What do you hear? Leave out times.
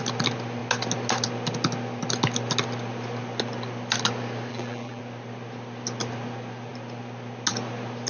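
Typing on a computer keyboard.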